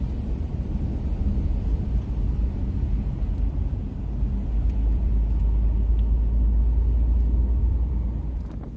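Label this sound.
car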